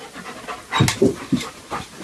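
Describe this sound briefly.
A dog panting in short, irregular spells.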